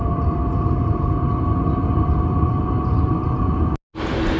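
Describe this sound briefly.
Chinese diesel air heater running while still warming up, heard under the van at its exhaust silencer: a loud, steady combustion roar with a steady tone over it, likened to a rocket taking off.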